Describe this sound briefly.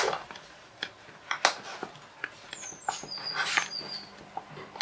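Knife blade scoring round a thin plastic drinks bottle as the bottle is turned, giving irregular sharp clicks and scratchy scrapes. Short runs of high, falling chirps come and go behind them.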